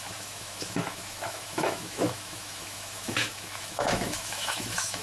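Sliced onions and whole spices frying quietly in oil in a pan, with a few scattered sharp clicks, then a spatula knocking against the pan and stirring from about four seconds in.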